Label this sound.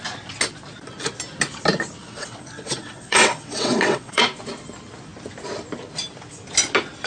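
wood rasping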